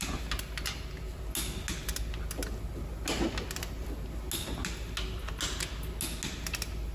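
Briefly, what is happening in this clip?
Irregular sharp metallic clicks and taps of hand tools and bolts being fitted and tightened while the timing-gear plate is bolted to a diesel engine's cylinder head.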